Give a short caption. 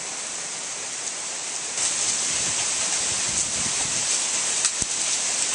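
Heavy rain pouring steadily in a thunderstorm, growing louder in two steps.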